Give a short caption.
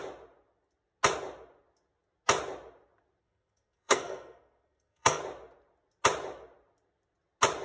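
Semi-automatic pistol fired in an indoor range.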